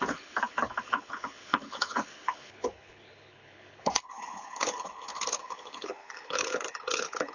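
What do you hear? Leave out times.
A spatula stirring and scraping a thick flour-and-butter dough in an aluminium saucepan, with a quick, irregular run of knocks and scrapes.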